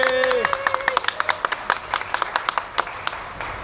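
Audience clapping in a scattered burst that thins out and fades over a few seconds. A single drawn-out vocal cheer sounds over it in the first moment.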